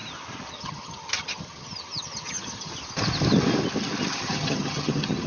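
Wind buffeting the microphone in uneven gusts, strongest over the last two seconds, with small birds giving short high chirps throughout.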